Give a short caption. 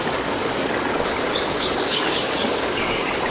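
Steady rush of running water, like a stream.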